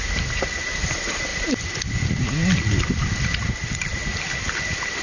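River water rushing steadily with a low rumble, under a thin, steady high-pitched whine.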